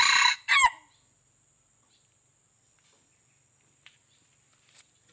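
A red junglefowl rooster (the white-eared form) crowing: the loud end of one short crow that stops within the first second, its last note falling in pitch. Then faint scattered clicks over a thin, steady, high-pitched whine.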